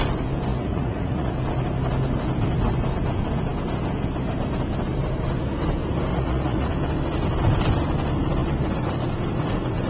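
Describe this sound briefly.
Car engine and road noise heard from inside the cabin while driving.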